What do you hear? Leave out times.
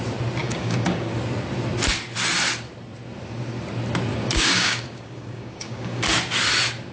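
Cordless drill with a socket running in three short bursts, backing out the sump cover bolts on a Briggs & Stratton 19 HP engine, with four sharp metallic knocks as the socket goes on and comes off. A steady low hum runs underneath.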